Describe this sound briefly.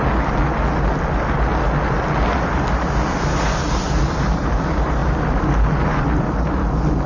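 Steady wind rushing over an action camera's microphone during a ride, over a constant low rumble.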